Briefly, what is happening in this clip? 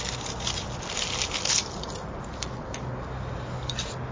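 Metal climbing gear on the harness rack, carabiners and protection, clinking and jangling again and again as the climber moves up the rock, over a low wind rumble on the helmet microphone.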